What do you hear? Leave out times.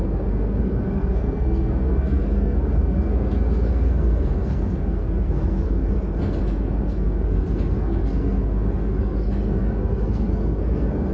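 Scania K280UD double-decker bus under way, heard from the lower deck: its five-cylinder diesel engine runs with a steady deep rumble and hum, with light interior clicks and rattles.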